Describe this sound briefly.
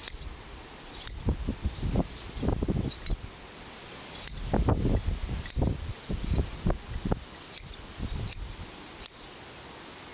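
Hand blade shears snipping through a Shetland sheep's fleece, a run of short crisp clicks at irregular intervals.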